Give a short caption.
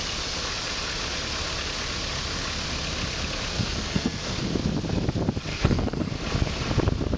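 Waterfall cascading down a rocky mountain gorge: a steady, even rush of falling water.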